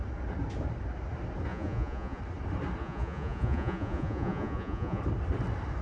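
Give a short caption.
E231-series electric train running at speed: a steady rumble of wheels on rail.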